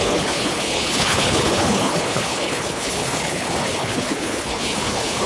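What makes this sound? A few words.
ocean surf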